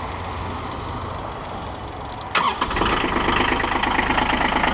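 Massey Ferguson compact tractor's diesel engine being started: the starter cranks, the engine catches about two and a half seconds in with a sudden jump in loudness, then settles into a steady, even idle.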